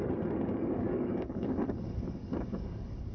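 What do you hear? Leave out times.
A motor vehicle's engine running steadily under wind noise.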